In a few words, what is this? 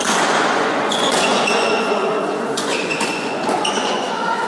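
badminton rally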